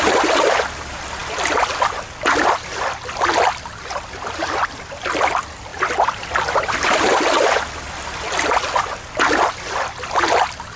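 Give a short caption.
Water sloshing and splashing in irregular surges, some swelling louder than others.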